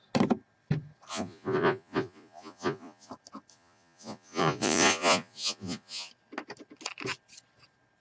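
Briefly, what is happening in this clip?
Handling noises from hard plastic card holders and a metal briefcase.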